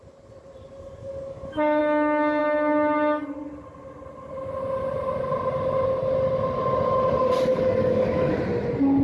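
Indian Railways electric locomotive horn blowing loudly for about a second and a half, one and a half seconds in, and again briefly near the end. Underneath it the rumble of the locomotive and coaches on the rails grows louder as the train draws near and passes at speed.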